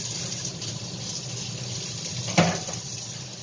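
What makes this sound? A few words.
water tap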